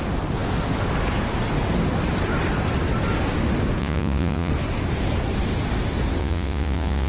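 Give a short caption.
Ocean surf washing onto a sandy beach, with wind rumbling on the microphone and beachgoers' voices in the background. The sound is steady throughout.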